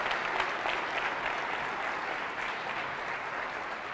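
Audience applauding, a dense steady clatter of many clapping hands that eases off slightly near the end.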